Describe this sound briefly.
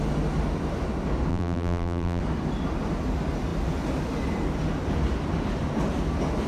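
R68A New York City subway train running along the station platform: a steady, loud rumble of steel wheels on rail.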